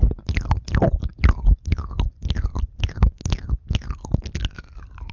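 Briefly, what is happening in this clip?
Wet mouth sounds made with the lips right on a Tascam DR-40X recorder's microphone capsules.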